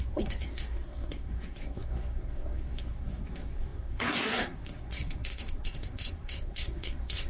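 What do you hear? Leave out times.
Quick, even run of small metallic clicks as a tiny bolt on a sewing-machine motor is turned with a small hand tool.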